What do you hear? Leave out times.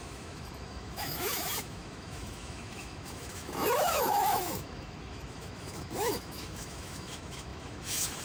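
Steady hiss of heavy rain on a tent, with four short, squeaky rasping strokes as the tent's fabric and zipper are worked.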